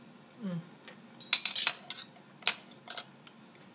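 Metal fork and knife clinking against a ceramic plate as they are set down: a quick cluster of clinks about one and a half seconds in, then two single clicks.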